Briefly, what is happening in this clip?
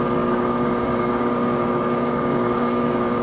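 Steady electrical hum of several steady tones, unchanging throughout: room tone with no other sound.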